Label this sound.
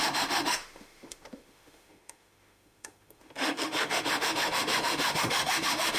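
file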